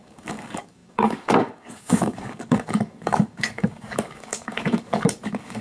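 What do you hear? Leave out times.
Giant fluffy slime pressed and patted by hand, making irregular sticky clicks and pops.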